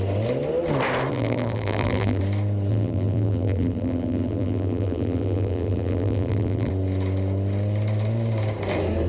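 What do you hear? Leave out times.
A 1988 Honda Civic's four-cylinder engine running hard, heard from inside the cabin. Its pitch climbs and drops back several times as the throttle is lifted and reapplied.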